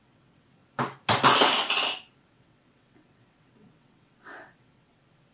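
A woman's loud, breathy exclamations without words: a short one a little over half a second in, then a longer one lasting about a second, and a faint breath near four and a half seconds in.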